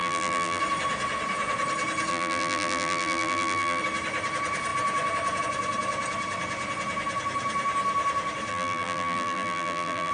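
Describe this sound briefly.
Workshop machinery running steadily: a constant high-pitched motor whine over a mechanical din, with a lower hum that drops out briefly a couple of times.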